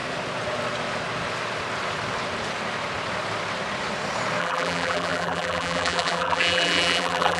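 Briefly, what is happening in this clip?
Diesel engines of heavy earthmoving machinery, an articulated dump truck and a tracked excavator, running steadily under load.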